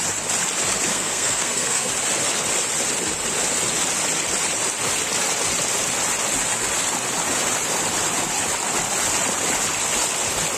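Rushing stream water, a loud steady hiss.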